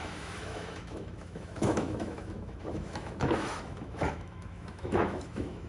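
A cardboard box sleeve scrapes as it slides off a plastic packaging tray, then the plastic tray knocks four times as it is handled and set down.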